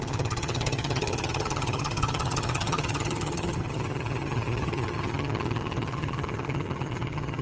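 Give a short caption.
Powertrac Euro 50 tractor's three-cylinder diesel engine running under load as the tractor climbs out of the muddy paddy field onto the raised bank.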